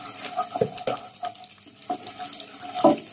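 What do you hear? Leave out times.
Onion-and-spice masala sizzling and bubbling in oil in a pot.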